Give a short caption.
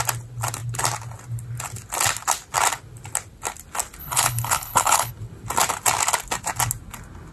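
Plastic twisty puzzle, a Dayan TengYun V2 M magnetic 3x3 speedcube, clicking fast and irregularly as its layers are turned during a timed solve.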